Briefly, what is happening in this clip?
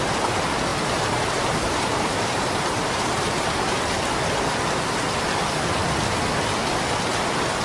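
Steady pouring rain, an even rushing hiss of many drops.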